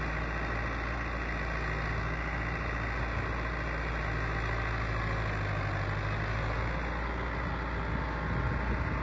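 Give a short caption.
Tractor engine running steadily while pulling a plough.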